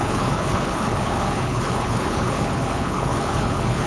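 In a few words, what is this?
ventilation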